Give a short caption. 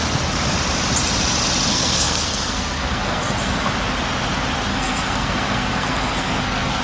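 A horse's hoofbeats on soft arena sand at trot and canter, soft and muffled, over a steady hiss of outdoor background noise.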